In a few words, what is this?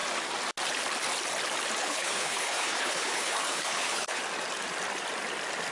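river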